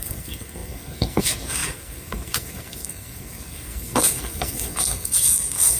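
Kitchen tongs clicking and tapping as raw chicken breasts are set down and shifted on a copper grill mat: scattered short clicks, busiest over the second half, with a faint hiss.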